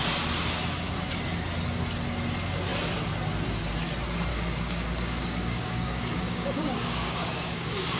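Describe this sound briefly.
Market background noise: a steady low engine rumble with indistinct voices mixed in.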